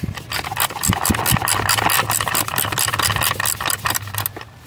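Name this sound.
ratchet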